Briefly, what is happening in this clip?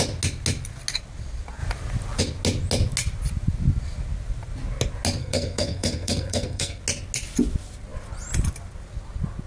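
Hammer tapping a steel chisel along a hollow fired-clay brick, scoring it to cut it by hand.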